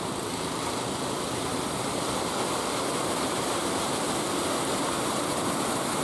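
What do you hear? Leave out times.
Ocean surf breaking and washing on the shore, a steady dense rush of waves.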